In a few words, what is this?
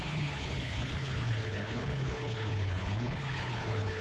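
car engine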